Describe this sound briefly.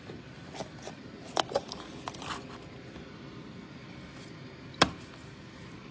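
Kitchen handling sounds: a steady low background noise.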